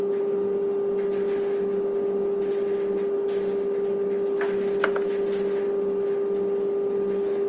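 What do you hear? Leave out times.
A steady hum at one pitch with its overtones, over which come a few light clicks and taps as a brake pad is handled and fitted into the caliper carrier.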